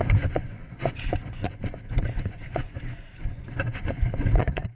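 Handling noise from a camera worn or carried low on a moving child: irregular knocks, clicks and rubbing over a low rumble, which cut off suddenly about four and a half seconds in.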